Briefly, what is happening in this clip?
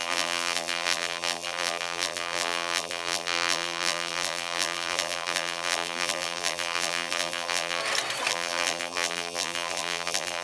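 Extra-heavy-duty computerized rope bar tacking machine (HighTex 71008R) stitching through a doubled climbing rope to form a sewn eye: a fast, even needle rhythm that keeps going, with short hums that step up and down in pitch.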